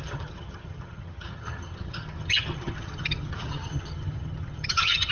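Budgerigars chirping: a few short calls about halfway through, then a louder burst of chatter near the end, over a low steady rumble.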